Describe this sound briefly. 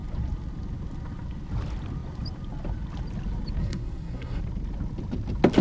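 Low steady rumble of wind and water around a small boat drifting on a calm lake, with a few faint clicks.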